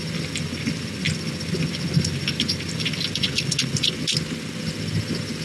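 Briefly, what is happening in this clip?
Kittens nursing and moving about on a fleece blanket.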